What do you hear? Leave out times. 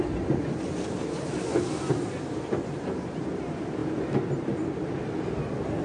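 Panoramabahn park train running along its track: a steady rumble of the carriages with small, irregular clicks from the wheels on the rails.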